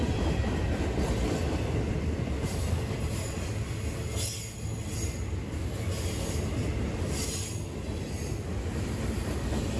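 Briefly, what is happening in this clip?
Freight cars of a mixed manifest train (boxcars, tank cars and gondolas) rolling steadily past close by. A heavy, continuous rumble of steel wheels on rail runs throughout, with repeated brief high-pitched wheel squeals and screeches on top.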